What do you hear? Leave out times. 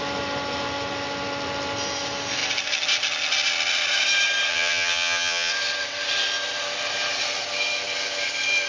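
Hammer N3800 bandsaw with a 3/4-inch SuperTuff Fastcut blade running free with a steady hum.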